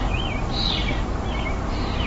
Soundscapes > Nature
Evening birds relaxation 2
Calm birds singing in the late afternoon. Recorded on a iPhone 14 Pro Max with a TX wireless mic
ASMR, birds, calm, relax, Relaxation